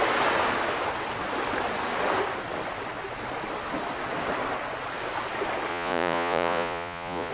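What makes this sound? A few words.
ambient noise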